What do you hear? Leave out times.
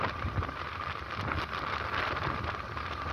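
Wind rushing and buffeting the microphone on a moving motorcycle, with the bike's engine and road traffic running underneath.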